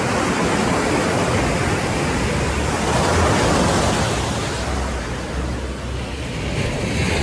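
Small sea waves breaking and washing up a sandy, pebbly shore, one surging loudest about three seconds in, with wind rumbling on the microphone.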